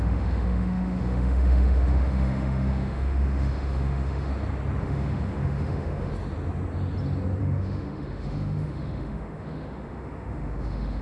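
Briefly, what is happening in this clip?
A low motor rumble, like a vehicle engine, slowly fading away.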